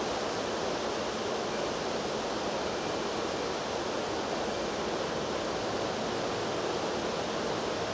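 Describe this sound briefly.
Fast, shallow river water rushing over a rocky riffle: a steady, even rushing noise.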